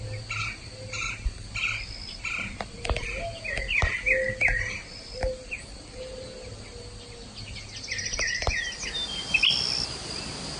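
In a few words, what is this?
bird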